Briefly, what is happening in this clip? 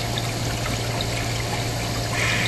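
Garden pond water running, a steady trickle over a low, constant hum, heard through an underwater camera.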